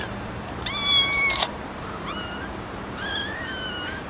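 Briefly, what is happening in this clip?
Kittens mewing: about seven high-pitched mews in a row.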